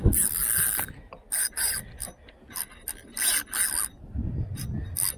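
Spinning fishing reel being cranked in short, irregular spurts, its gears giving a ratcheting whir as line is wound in.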